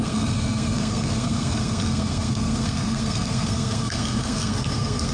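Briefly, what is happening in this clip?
Thin stream of water trickling from a bathroom sink faucet into the basin, with a cat drinking from the stream.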